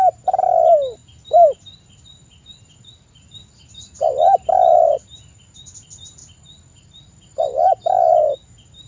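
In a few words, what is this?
dove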